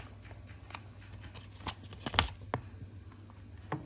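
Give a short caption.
Paper instruction leaflet from a Kinder Surprise capsule being unfolded and rustled, with sharp clicks of the plastic capsule and small plastic toy pieces.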